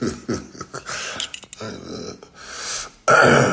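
A man's wordless vocal noises, with one loud, harsh burst about three seconds in.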